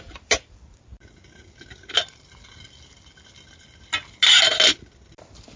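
Metal kettles clanking as they are handled: a few light knocks, then a clink about two seconds in that rings on for a moment, and a louder clatter of metal about two seconds later.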